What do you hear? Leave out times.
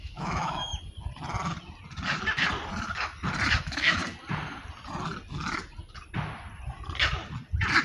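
Vervet monkeys squabbling.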